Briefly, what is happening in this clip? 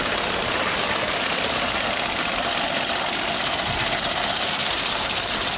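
Horse-drawn, ground-driven sickle bar mower running while it cuts hay: a steady mechanical clatter from the cutter bar and its drive.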